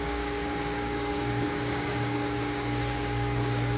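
Steady mechanical hum of shop machinery or ventilation, several steady tones over an even hiss, with no distinct knocks or tool strikes.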